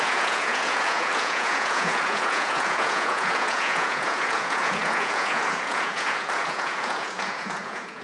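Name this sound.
applause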